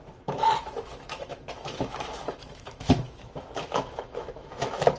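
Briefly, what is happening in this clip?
Cardboard boxes of trading cards being handled, slid and set down on a table.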